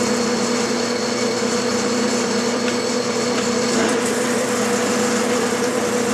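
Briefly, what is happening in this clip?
Clausing metal lathe running with a steady hum while a facing tool cuts the tapered V-groove of a pulley.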